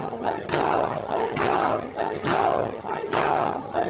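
A crowd of men doing matam, slapping their bare chests in unison in a steady beat a little faster than once a second, with loud shouting in chorus between the slaps.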